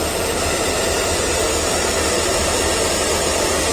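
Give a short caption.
Handheld hair dryer running with a steady hum and airflow hiss.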